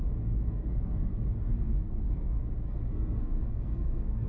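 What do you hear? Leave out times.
A car driving at a steady pace: continuous low road and engine rumble with no changes.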